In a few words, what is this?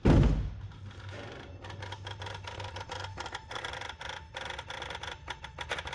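throttle body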